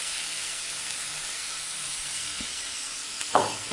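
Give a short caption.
Gentle steady sizzling from a wok of beef, carrots and tomato, quieted under a fresh heap of bean sprouts.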